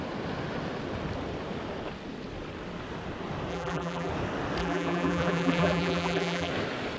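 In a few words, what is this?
ocean waves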